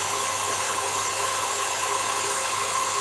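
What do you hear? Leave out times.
KitchenAid stand mixer running steadily with its whisk attachment, whipping egg whites and sugar into a meringue.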